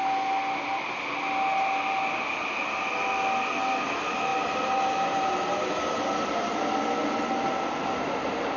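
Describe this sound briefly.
Electric subway train pulling out of the station and running past: its traction motors whine in several tones that climb slowly as it gathers speed, over a steady rumble of wheels on rail and a steady tone that keeps breaking off and returning.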